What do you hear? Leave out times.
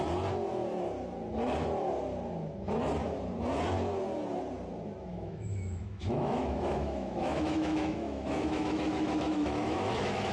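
BMW E30 323i's 2.3-litre straight-six revved again and again through an aftermarket twin-tip exhaust.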